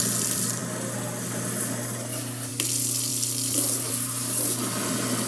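Kitchen garbage disposal running with a steady hum while hot water from the faucet pours into it and a sink sprayer rinses soapy water down the drain of the other basin. A single sharp click a little under three seconds in.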